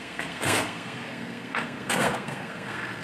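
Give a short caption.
Flip-flops slapping on a hard tiled floor as someone walks: about five sharp slaps at an uneven pace.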